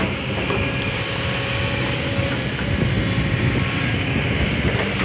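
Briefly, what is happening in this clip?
Kobelco SK200 hydraulic excavator working, its diesel engine running steadily under load. Repeated metallic clanks and squeals come from the steel crawler tracks and working gear.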